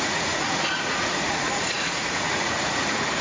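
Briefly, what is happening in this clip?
Metal lathe turning a pressure cooker body while the cutting tool shaves off curls of metal: a steady, unbroken hissing machine noise with a few faint steady tones in it.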